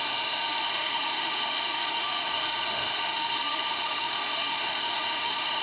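Handheld gas torch burning with a steady hiss and a whine mixed in, its low flame heating an aluminium refrigerator tube before brazing.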